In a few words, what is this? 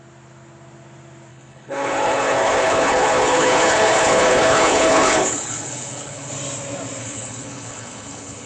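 train horn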